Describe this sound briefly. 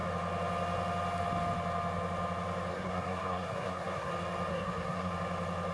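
Heavy farm machine engine running steadily, with a steady whine above the engine note.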